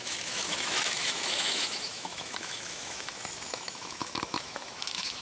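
Soft rustling with scattered small crackles of dry fallen leaves and twigs, as someone moves through undergrowth and leaf litter.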